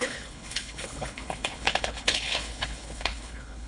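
A run of light, irregular clicks and taps, a dozen or more over four seconds, from small objects being handled close to the microphone, over a steady low hum.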